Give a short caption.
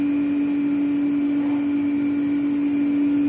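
Electric gear motors driving the stirrers of steam-jacketed mawa kettles, running with a steady hum and a faint high whine while the milk is stirred.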